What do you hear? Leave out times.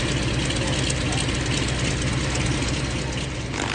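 Republic P-47 Thunderbolt's Pratt & Whitney R-2800 radial engine idling with its propeller turning, a steady low drone.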